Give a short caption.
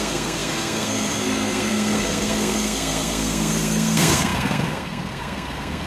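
Wood-Mizer LX55 bandsaw mill running as its head travels along the track sawing pine boards into 1x1 stickers, a steady engine-and-blade drone.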